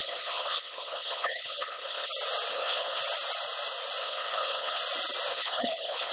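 Chopped onion and garlic sizzling steadily in hot olive oil in a cast-iron pot.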